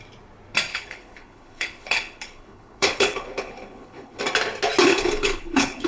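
Metal clanks of a pressure cooker's lid being put on and closed: a few separate knocks, then a busier run of clatter with some ringing near the end.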